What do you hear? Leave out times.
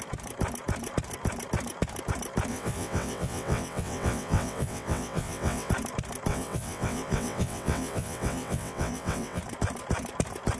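1926 International Harvester M type 3 hp single-cylinder stationary engine running on a petrol-kerosene mix, a steady rhythmic mechanical clatter.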